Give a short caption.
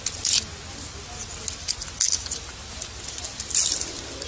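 Scattered rustles and small crackles as a capuchin monkey picks seeds from a hand through wire mesh.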